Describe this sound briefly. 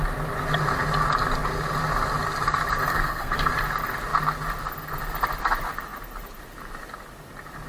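Riding noise of an electric mountain bike (Cube Stereo Hybrid) moving fast down a dirt forest trail: a steady run of tyre and drivetrain noise with small rattles and knocks.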